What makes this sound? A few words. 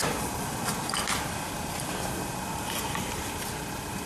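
carburetor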